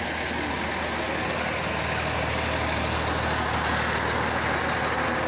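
An engine running steadily, a constant low hum under a loud, even rushing noise.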